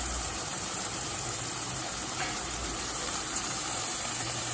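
Mushroom and capsicum masala simmering in a kadai on low heat: a steady, faint sizzle with no distinct knocks.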